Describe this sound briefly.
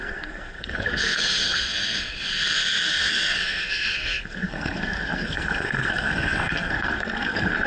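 Scuba diver breathing underwater through a regulator.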